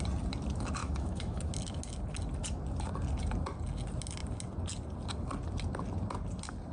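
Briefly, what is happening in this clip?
A puppy gnawing and crunching a cooked lamb rib bone: irregular sharp cracks and clicks of teeth on bone throughout.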